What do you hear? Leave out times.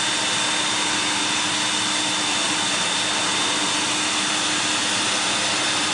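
Vax 2000 tub canister vacuum cleaner running steadily, its turbo brush head worked over carpet.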